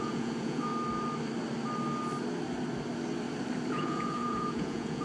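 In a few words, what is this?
reversing alarm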